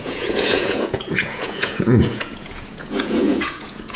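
Close-miked eating sounds: a mouthful of chicken noodle soup noodles being chewed and slurped, with a short, falling "mm" hum about two seconds in and another brief voice sound a little after three seconds.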